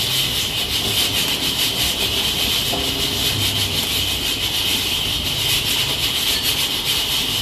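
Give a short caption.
Nigro external-locking pressure cooker hissing steadily as steam escapes through its valve, a sign that it is up to pressure. The hiss is high and even, with no breaks.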